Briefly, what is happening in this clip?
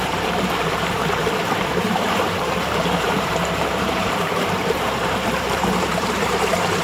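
Shallow stream running over rocks, a steady rush of water.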